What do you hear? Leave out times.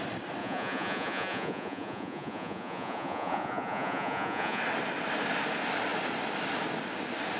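Atlantic surf breaking and washing up the beach: a continuous rush of water that swells and eases as each wave breaks and runs out over the sand.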